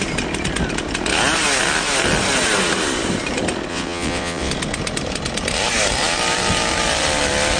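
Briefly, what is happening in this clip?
Chainsaw revving up and down over and over.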